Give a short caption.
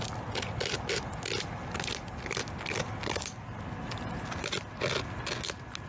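Beaver gnawing the bark of a tree trunk.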